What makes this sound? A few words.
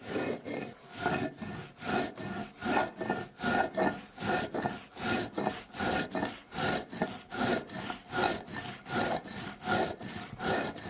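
grinding stone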